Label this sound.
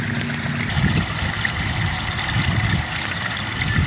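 waterfall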